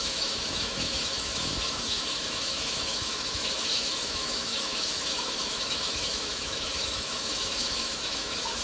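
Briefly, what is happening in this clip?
Steady hiss of food cooking in a pan on the stovetop, even and unbroken.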